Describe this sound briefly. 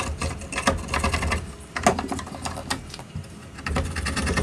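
Hand chisel scraping along the bottom of a table-saw groove in a walnut board, cleaning out the waste: a fast run of short scraping strokes in four spells with brief pauses between them.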